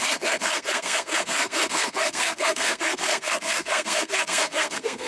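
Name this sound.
hand saw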